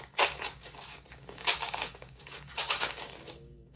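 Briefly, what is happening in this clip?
Clear plastic sleeve crinkling in a run of sharp crackles as its taped flap is peeled open and it is pulled off a paper booklet.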